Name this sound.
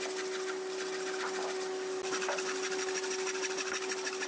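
electric drill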